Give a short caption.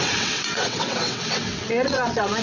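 A metal ladle stirring and scraping around a steel karahi of chickpea masala, which sizzles as it fries.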